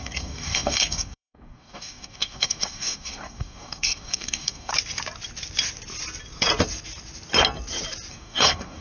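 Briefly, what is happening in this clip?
Hand work under a car: scattered clicks, taps and metallic knocks of hand tools and fittings being handled and undone, over a low steady background rumble.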